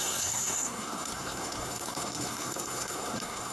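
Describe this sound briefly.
Scuba breathing heard underwater through a regulator.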